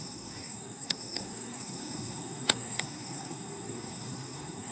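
Insects chirping in short pulsed trills repeated about once a second, over a steady high-pitched whine, with a few sharp clicks scattered through.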